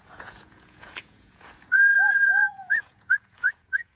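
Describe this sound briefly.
High whistled calls.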